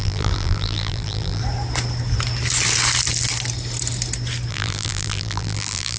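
Leaves and bramble stems of a wild raspberry bush rustling, with small snaps and clicks, as berries are picked by hand; the rustling grows louder about two and a half seconds in and again near the end. A steady low hum runs underneath.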